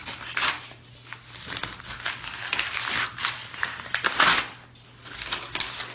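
A paper mailer envelope being torn open by hand: irregular ripping and crinkling in several bursts, the loudest a little past three and a half seconds in.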